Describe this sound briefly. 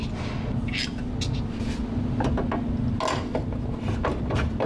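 Light clicks and metallic taps from a screwdriver worked in a slot of an aluminium gutter-mounting profile.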